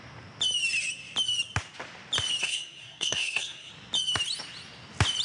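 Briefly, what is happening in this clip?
Black Cat Missiles Base, a 100-shot missile battery, firing shot after shot in quick succession: short whistles mixed with sharp cracks and bangs, with brief pauses between volleys.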